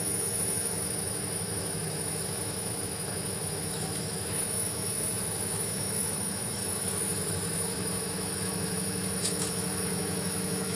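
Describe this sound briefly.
SPU-40 screw oil press running steadily on its 2.2 kW electric motor, pressing sunflower seeds with no nozzle fitted: an even mechanical hum with a few short clicks.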